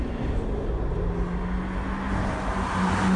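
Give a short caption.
Vauxhall Corsa VXR's turbocharged four-cylinder with a loud exhaust driving toward and past.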